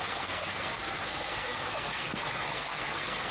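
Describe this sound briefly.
Small, shallow stream trickling steadily over rocks.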